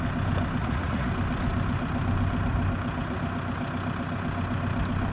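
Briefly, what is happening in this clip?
Tractor diesel engine idling steadily.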